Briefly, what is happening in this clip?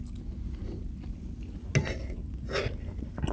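A person chewing soft, cheesy food close to the microphone.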